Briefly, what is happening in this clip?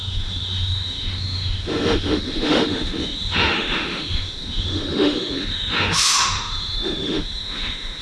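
Crickets trilling in one steady, unbroken high note.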